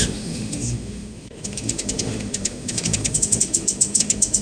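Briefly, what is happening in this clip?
A crowd of hummingbirds chipping and chittering at feeders.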